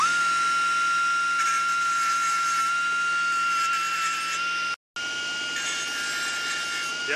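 Finger belt sander with a 120-grit belt running at a steady high whine against a TIG weld on a thin wrought iron leaf, grinding the weld flush. It gives a short burst, then after half a second runs steadily, with a brief break a little past four and a half seconds in.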